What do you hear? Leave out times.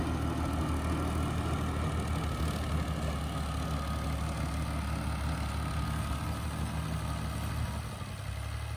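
A farm tractor's diesel engine running steadily under load while driving a rotavator that churns through dry soil.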